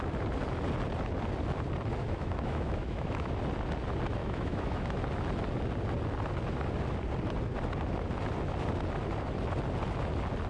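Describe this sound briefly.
Steady low rumble of a car on the move, with wind noise on the microphone.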